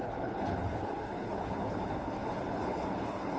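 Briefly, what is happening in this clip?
Electric regional train of the Rhaetian Railway getting under way: a motor whine rising steadily in pitch over the wheel rumble as it gathers speed.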